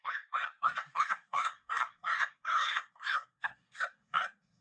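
A man's hearty laughter, a loud run of short 'ha' bursts about three a second that get shorter and thin out near the end.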